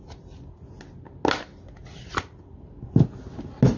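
A handful of light knocks and clicks as craft supplies are handled and set down on a tabletop, among them an ink pad and a clear acrylic stamp block. The last knock, near the end, is the loudest.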